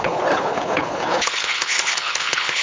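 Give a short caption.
Metal parts being handled, with a few light clicks, as a new wheel bearing is worked into a motorcycle sprocket carrier.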